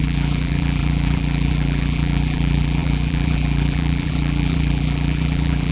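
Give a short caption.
Ryobi pressure washer running steadily while its wand sprays water onto a pickup truck to wet it down: an even motor-and-pump hum under the hiss of the spray.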